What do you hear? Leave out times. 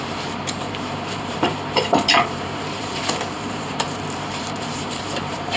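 Scattered light knocks and clicks with a few short rubbing sounds: small wooden pieces being handled, set in place and sanded to fit on a piano pinblock.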